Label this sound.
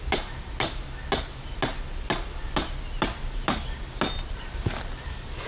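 hammer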